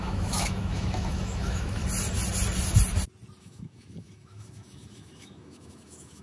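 Scratchy rubbing of a cleaning pad scrubbed along a wet teak handrail, under a steady low rumble that cuts off abruptly about three seconds in; after that only faint rubbing and small ticks.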